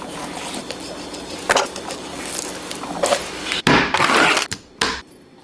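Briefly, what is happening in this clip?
Food-preparation sounds: a string of knocks, thuds and rubbing noises as ingredients and cookware are handled on a wooden table. Several short quiet gaps break the run.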